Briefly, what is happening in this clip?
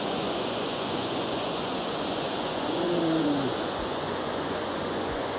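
Loud, steady rush of water pouring over and churning below a spillway.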